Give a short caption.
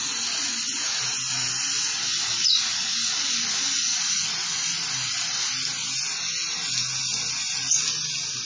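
Aerosol spray-paint can spraying paint in a steady hiss, after a few short sputters as the nozzle is first pressed.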